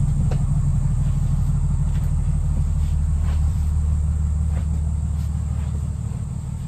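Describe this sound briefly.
Cummins diesel engine of a Blue Bird school bus idling steadily, heard from inside the bus.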